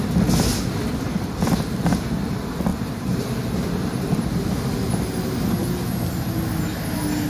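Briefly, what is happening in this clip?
City bus engine and road noise heard from inside the cabin while riding.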